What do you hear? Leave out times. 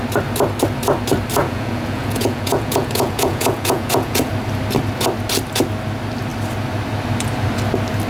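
Chef's knife slicing small bulbs into thin rings on a white plastic cutting board.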